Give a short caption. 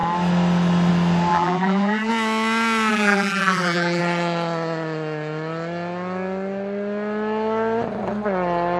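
Ford Fiesta ST rally car's engine pulling away hard from a standing start, its pitch climbing steeply and breaking at each gear change. Further on the revs rise and fall repeatedly as the car brakes and accelerates along the stage.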